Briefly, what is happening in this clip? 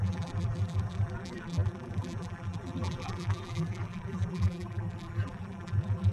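Heavy open-pit mining machinery's diesel engines running with a steady low drone, with a few sharp knocks.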